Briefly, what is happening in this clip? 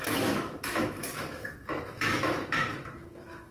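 Aluminium window profiles and metal hand tools being handled and set down on a workbench: irregular metallic clinks, taps and knocks.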